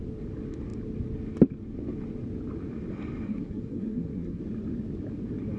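Motorized banca's engine running steadily, with one sharp knock about one and a half seconds in.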